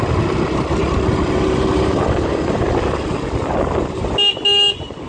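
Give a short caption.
Motorcycle riding noise, engine and wind rumble.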